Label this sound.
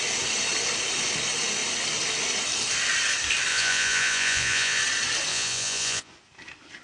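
shower water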